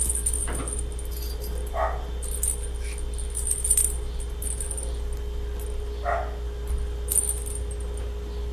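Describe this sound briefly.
Small bells inside plastic cat-toy balls jingling in irregular short bursts as a kitten bats at them.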